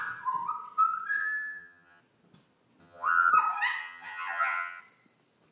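African grey parrot calling in two bouts of loud, pitched calls. The first call rises in pitch in steps and ends about one and a half seconds in; after a pause, a second, more jumbled bout follows, with a short high whistle near its end.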